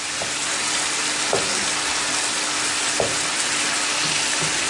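Marinated chicken pieces sizzling in hot oil on high flame, with a wooden spatula working in the pan as the pieces are turned over. There are two short knocks of the spatula against the pan, about a second and a half apart.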